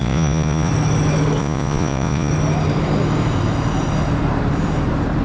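A train's steady low hum, with thin high-pitched electric whines over it that fade out about four and a half seconds in.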